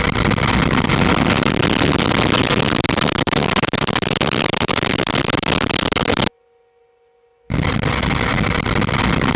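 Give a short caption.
Vega-C rocket's P120C solid-fuel first stage at liftoff: a loud, dense, steady roar.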